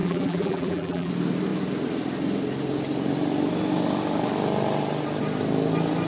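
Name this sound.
engine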